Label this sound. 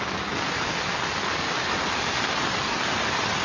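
rain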